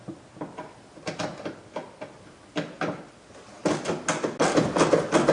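Irregular clicks and knocks of a socket on an extension and a ratchet being worked onto a 10 mm bolt up inside a car's wheel well, against the plastic inner fender liner. The knocking grows busier near the end and cuts off suddenly.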